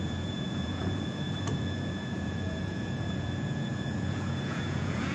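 Steady mechanical hum from a running machine, with a constant high whine over a low drone.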